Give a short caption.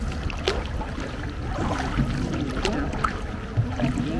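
Small hand-rowed boat moving over calm water: soft splashes, drips and knocks from the oars, with the water lapping around the hull.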